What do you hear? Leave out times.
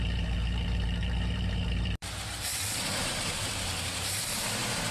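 1973 Ford F100's V8, warmed up, idling steadily through its exhaust, loud and even.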